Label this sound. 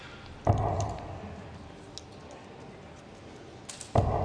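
dartboard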